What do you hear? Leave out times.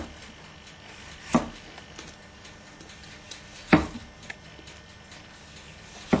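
Kitchen knife slicing a tomato, the blade knocking down onto the cutting board with each cut.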